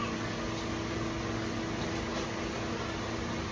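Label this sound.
electrical hum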